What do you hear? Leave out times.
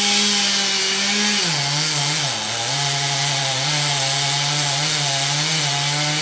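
Gasoline chainsaw cutting into a tree trunk: the engine holds a steady, lower pitch under load through a long cut.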